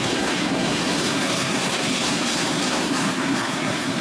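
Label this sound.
freight train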